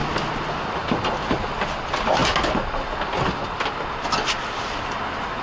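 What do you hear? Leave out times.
Sharp clanks and rattles of metal wreckage and chain-link fencing being pulled and handled. Three louder knocks stand out over a steady background rumble.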